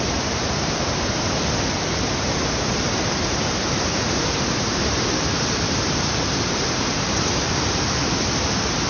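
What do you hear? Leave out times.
Water rushing through a river dam's spillway and over the weir below it, a steady even noise.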